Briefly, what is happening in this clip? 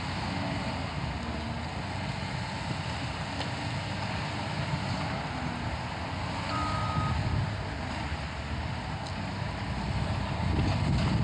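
Diesel engines of a CAT 953D track loader and a John Deere 130G excavator running under load as they work a pile of demolition debris.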